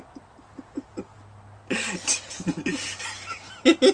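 A woman stifling giggles, with short muffled snickers coming every fraction of a second. About two seconds in she breaks into breathy laughter.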